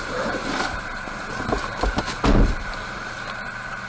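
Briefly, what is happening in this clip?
A stationary car idling, heard from inside.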